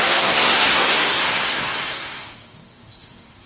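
A faint, steady hiss, like rain or static, fading away over about two and a half seconds, then near silence with a few faint high chirps near the end.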